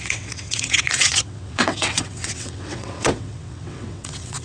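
Trading cards and foil card-pack wrappers being handled: a handful of sharp taps and clicks with crinkly rustling between them.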